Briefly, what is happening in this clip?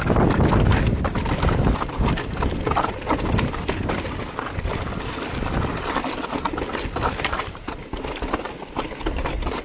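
Mountain bike rolling fast down a rocky gravel trail: tyres crunching and clattering over loose stones, with the bike rattling over the rough ground and the noise swelling and easing as the terrain changes.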